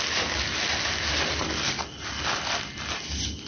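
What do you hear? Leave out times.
Bubble wrap rustling and crinkling as it is handled and pulled open by hand.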